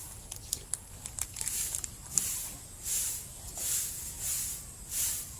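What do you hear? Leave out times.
A small plastic seed packet crinkling and crackling as it is torn open.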